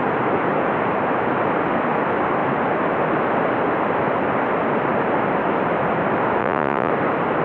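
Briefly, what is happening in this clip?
A rocky mountain stream rushing over boulders and through riffles: a steady, even rush of running water.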